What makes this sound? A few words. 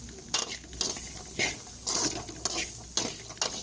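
spatula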